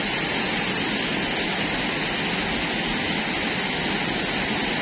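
Waterfall in a gorge giving off a steady, even rush of water, running full after heavy rain.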